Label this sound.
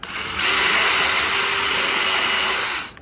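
wire brush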